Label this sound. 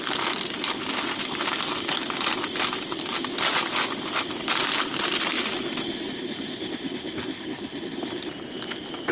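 gas stove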